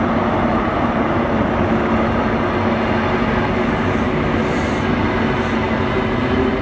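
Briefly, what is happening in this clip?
Class 43 HST diesel power car passing at close range, its engine running with a steady note.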